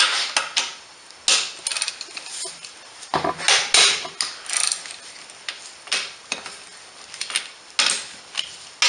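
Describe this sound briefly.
A wrench and metal parts clicking and clanking on a partly disassembled Ford Duratec 2.3 four-cylinder engine. About a dozen irregular sharp metal clicks and knocks.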